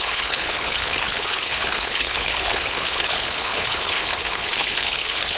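Steady rushing hiss of water jetting from a garden hose and spraying off an egg hung on a string in the stream.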